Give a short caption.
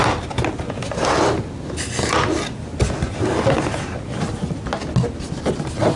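Paper-craft cardboard box being handled: irregular clicks, taps and rustles of card.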